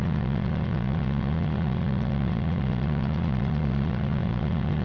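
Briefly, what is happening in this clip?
Tractor engine running close by at a steady, unchanging speed, a constant low drone with no revving.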